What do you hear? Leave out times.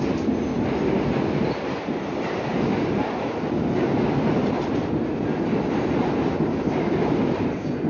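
New York City subway train running past the platform: a loud, steady rumble with steel wheels clattering over the rail joints.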